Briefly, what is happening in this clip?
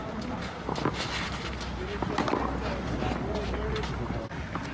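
Tennis ball struck by rackets during a rally on a clay court.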